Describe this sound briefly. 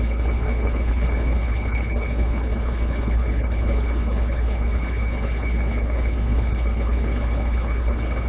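Steady machine hum: a strong low drone and an even hiss with a thin high-pitched whine above them, unchanging throughout.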